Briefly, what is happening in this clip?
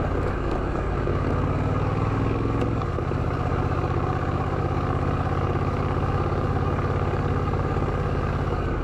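Honda Rebel 1100 DCT's parallel-twin engine running at low revs, its pitch stepping up and down several times.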